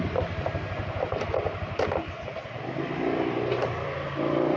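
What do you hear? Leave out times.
Motorcycle engine running on the move.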